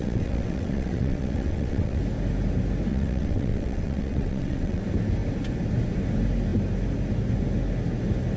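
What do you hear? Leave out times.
A car driving slowly on a wet road, heard from inside the cabin: a steady low rumble of engine and tyres.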